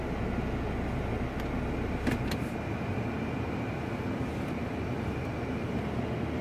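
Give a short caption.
Steady cabin noise inside a 2014 Honda Accord.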